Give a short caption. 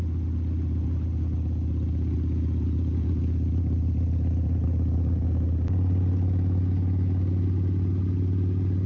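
Harley-Davidson V-Rod's 1250cc liquid-cooled V-twin running steadily under way.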